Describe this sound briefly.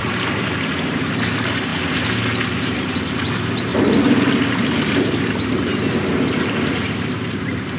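Waterfront ambience.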